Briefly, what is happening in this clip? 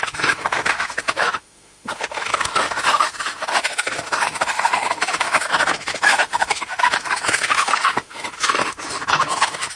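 Tin snips cutting sheet aluminium, a continuous crisp crunching and scratching of the blades shearing the metal as a circular opening is rough-cut.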